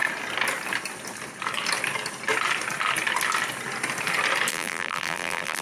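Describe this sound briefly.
Steel balls rolling and clattering through a kit-built wooden marble run: a steady rolling rattle along wooden tracks, dotted with many small clicks as the balls drop, knock against wooden parts and strike one another.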